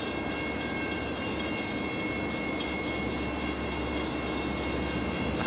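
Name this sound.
diesel train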